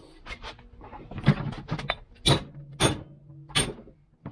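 Rusty cast-iron parts of a Wilton bullet vise clinking and knocking against each other and the bench as they are handled during disassembly: a series of short, sharp metallic clicks, the loudest three in the second half.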